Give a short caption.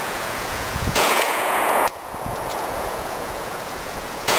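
FNX-45 .45 ACP semi-automatic pistol fired in slow single shots.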